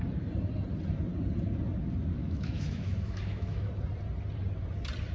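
Steady low rumble of a large hall's background noise with faint murmuring, and a few light clicks of carrom pieces from other boards: a faint cluster midway and two clearer clicks about a second before the end.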